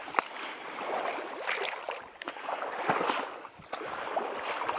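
Someone wading through shallow marsh water: uneven sloshing and splashing that swells and fades, with a few small clicks.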